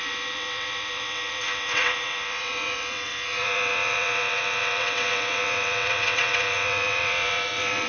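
Gillette Intimate electric trimmer, fitted with its body comb, running with a steady electric buzz as it is held against the chin and worked over a goatee. The buzz grows a little louder about three and a half seconds in.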